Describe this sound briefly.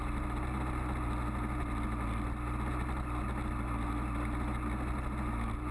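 A 2002 Honda CR250 dirt bike's single-cylinder two-stroke engine runs at a steady pitch under the rider.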